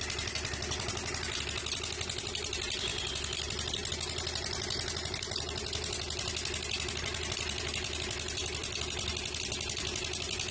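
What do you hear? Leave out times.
Farm tractor's diesel engine running steadily under load while hauling a trolley heaped with soil, with a fast, even engine pulse.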